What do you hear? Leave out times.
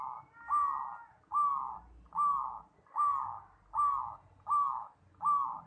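Zebra dove (perkutut) cooing.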